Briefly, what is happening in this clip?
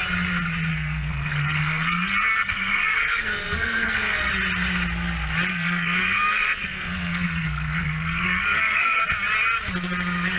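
Two-stroke racing kart engine, a TM KZ10B, running hard on track, its pitch climbing and dropping again and again as the kart accelerates out of corners and slows into the next.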